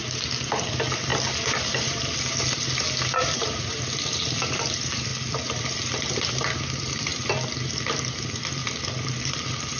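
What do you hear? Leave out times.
Onion and green capsicum pieces frying in hot oil in a nonstick kadai: a steady sizzle, with frequent clicks and scrapes from a wooden spatula stirring them against the pan.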